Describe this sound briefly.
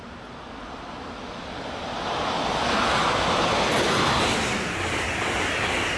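An Amtrak Acela high-speed electric train approaching and passing at speed.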